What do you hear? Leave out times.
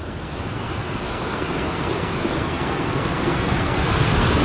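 Ocean surf.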